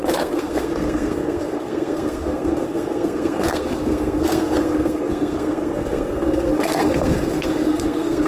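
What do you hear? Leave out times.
A bicycle rolling along a concrete path with a steady rolling hum. A few sharp knocks and rattles come as it goes over bumps and joints in the pavement.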